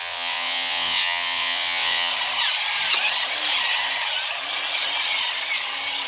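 Pepper mill grinding black pepper over a pan in repeated twists, a gritty rasping that stops abruptly at the end.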